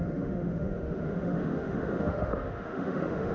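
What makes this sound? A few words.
stream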